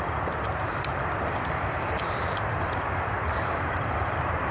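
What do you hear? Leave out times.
Jet airliner engines: a steady rush of noise over a low rumble.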